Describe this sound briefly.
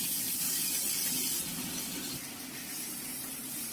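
Prawns going into hot mustard oil in a pan.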